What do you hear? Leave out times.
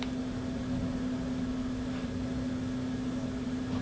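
A steady low hum under hand-soldering a wire onto a small circuit board.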